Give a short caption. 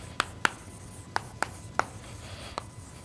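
Chalk writing on a blackboard.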